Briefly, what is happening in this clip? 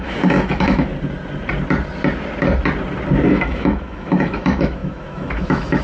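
Roller shutter being raised.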